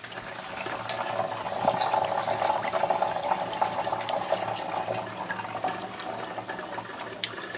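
Water running out of a corrugated hose into a plastic jerrycan, trickling and splashing inside the hollow can as it fills. The sound is a little stronger from about one and a half to five and a half seconds in.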